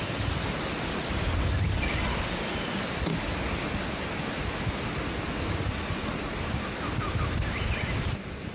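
Outdoor forest ambience: a steady rustling hiss with a few faint bird chirps and one sharp click about three seconds in. The background drops quieter about a second before the end.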